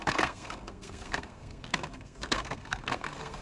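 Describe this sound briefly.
Hot Wheels blister-card packages clicking and crackling against one another on a display peg as they are flipped through by hand, in uneven bursts.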